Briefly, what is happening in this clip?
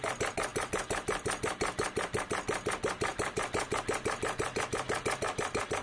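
A cordless drill spins the Retrol model four-stroke petrol engine over.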